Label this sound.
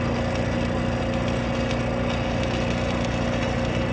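arc welder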